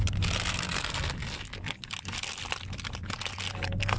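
A brown paper bag stuffed with rubbish being crumpled and squashed by hand, a run of irregular crinkling crackles, over the steady low engine hum of a coach.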